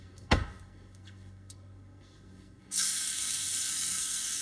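Raw chicken tenderloin going into hot olive oil in a nonstick frying pan: a single sharp knock about half a second in, then sizzling that starts suddenly about three seconds in and holds steady, sizzling a lot.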